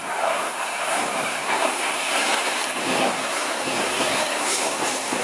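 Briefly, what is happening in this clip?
Taiwan Railway train running past on the rails: a steady rumble of wheels with faint, irregular clicks, under a constant very high-pitched whine.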